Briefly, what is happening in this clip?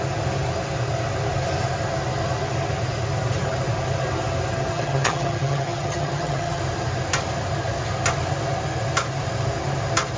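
Sabudana vadas deep-frying in a large kadhai of hot oil: a loud, steady, dense sizzle over a low rumble.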